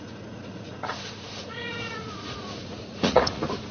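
A faint animal call, one drawn-out note sliding down in pitch, about two seconds in. It is followed near the end by a brief clatter of knocks, louder than the call.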